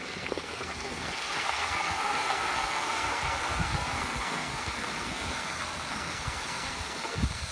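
Whole turkey being lowered into hot oil in a propane turkey fryer: the oil bubbles up and sizzles in a dense, steady hiss that starts as the bird goes in and builds over the first couple of seconds.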